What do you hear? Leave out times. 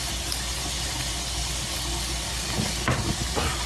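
Baby Virginia opossum chewing a piece of fruit.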